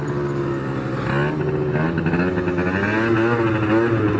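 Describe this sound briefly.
Sachs Speedjet RS scooter engine running while riding.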